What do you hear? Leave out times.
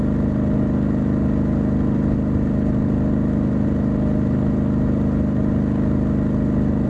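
Triumph Scrambler motorcycle engine running at a steady cruise, heard from the rider's seat: an even engine drone that holds one pitch, with no gear changes or revving.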